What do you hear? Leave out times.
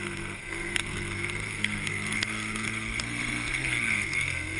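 Honda TRX90 quad's small single-cylinder four-stroke engine under riding load, revving up and easing off over and over as the throttle is worked.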